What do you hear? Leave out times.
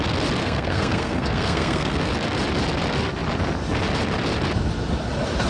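Loud, steady wind buffeting a microphone held outside a moving passenger train, mixed with the train's running noise on the rails.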